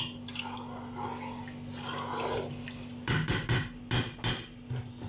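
Soft stirring in a pan of stew, then about six sharp knocks in quick succession about three seconds in, a wooden spoon striking the pan. A faint steady hum runs underneath.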